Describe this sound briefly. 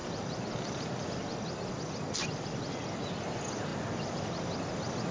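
Outdoor ambience.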